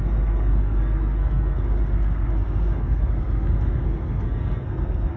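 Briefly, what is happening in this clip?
Steady low drone of a moving car heard inside its cabin: tyre and engine noise on the road, with small swells and dips in loudness.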